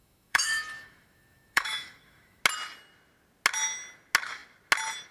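Six revolver shots in a quick string, the last three closer together. Each is followed by the bright ring of a steel plate target being hit.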